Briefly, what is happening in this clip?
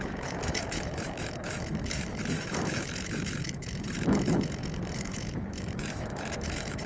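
Airflow rushing over a keychain camera strapped to an unpowered F3K discus-launch glider in flight, with a dense crackling rattle from the camera and airframe vibrating in the slipstream.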